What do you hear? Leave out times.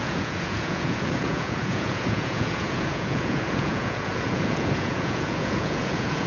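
Carver motor yacht under way: a steady rushing noise of wind and water with a faint, steady engine hum underneath.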